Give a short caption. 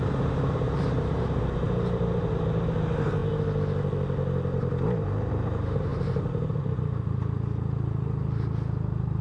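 Benelli 302S motorcycle's 300 cc parallel-twin engine under way, its note rising and falling repeatedly as the rider accelerates and eases off, with brief breaks at gear changes.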